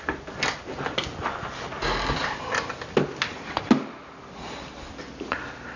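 A metal-framed glass front door being unlocked and opened: a run of clicks and knocks from the lock and handle through the first four seconds, then quieter.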